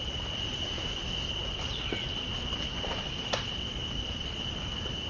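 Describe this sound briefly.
Outdoor nature ambience that changes abruptly in sections. It starts as a low rumbling noise.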